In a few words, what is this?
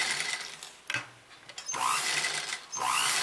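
sewing machine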